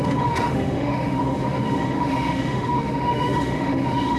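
760 mm narrow-gauge train running, heard from the locomotive cab: a steady engine drone and rail noise, with a steady high whine over them. There is one sharp click less than half a second in.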